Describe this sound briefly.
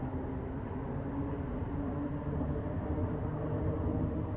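Interior noise of a moving Montreal Metro Azur rubber-tyred train.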